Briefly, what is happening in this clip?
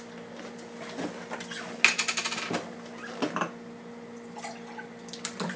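Kitchen handling sounds: a refrigerator door opened, glassware clinking and a drink poured into a glass.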